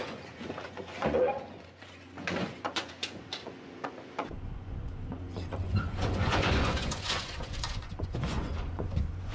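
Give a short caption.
Sheet-metal clothes dryer cabinet being shoved and tipped into a pickup truck bed: repeated clunks and knocks with scraping of metal.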